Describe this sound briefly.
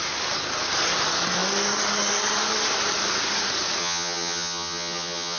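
N-gauge model electric trains running on the track.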